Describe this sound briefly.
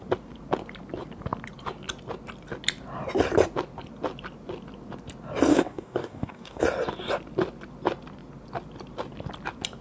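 Close-miked eating.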